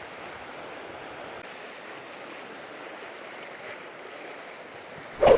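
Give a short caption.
Ocean surf washing steadily over a rocky shore.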